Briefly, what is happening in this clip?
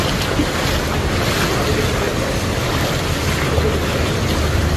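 Footsteps splashing and wading through ankle-deep floodwater on a pavement, over a steady wash of noise.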